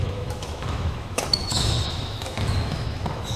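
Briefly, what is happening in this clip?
A badminton rally: rackets hitting the shuttlecock with sharp knocks, several times, mixed with sneakers squeaking on the hardwood court and footsteps, all echoing in a large gym hall.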